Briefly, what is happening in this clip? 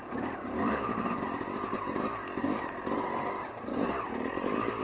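Dirt bike engine running and revving up and down as it rides off-road, its pitch rising and falling with the throttle.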